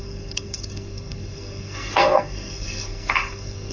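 Two short plastic clatters, about two seconds in and again just after three seconds, as the lid is fitted onto a plastic blender jar, with a few faint clicks earlier over a low steady hum.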